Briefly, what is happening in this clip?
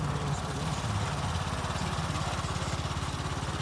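Small engine of a zero-turn riding lawn mower running steadily as it drives across a lawn, towing a cart.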